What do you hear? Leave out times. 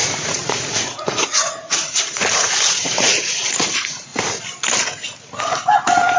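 Hikers' footsteps and trekking-pole taps on a dirt trail, a run of irregular crunches and clicks.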